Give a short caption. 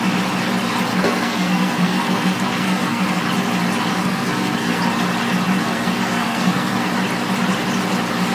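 Aquarium water circulation.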